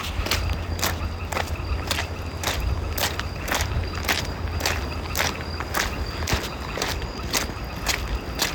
Sound effects > Human sounds and actions
Walking through the forest
naturaleza, walking, walk